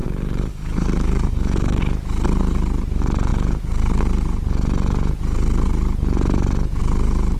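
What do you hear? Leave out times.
Domestic cat purring close up: a continuous low rumble that swells and eases in a regular rhythm with each breath in and out.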